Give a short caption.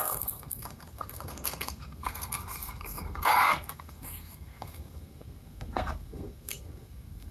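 Small plastic toy containers being handled and opened: a few sharp plastic clicks and snaps of lids, between stretches of crinkly scraping and rustling as clay pieces, glitter and beads are tipped and scraped out onto slime.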